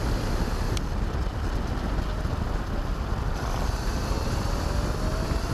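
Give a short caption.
Electric kart motor at race speed.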